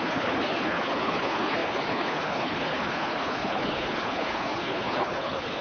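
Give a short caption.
Steady rushing noise of a storm: wind through the trees and rain coming down.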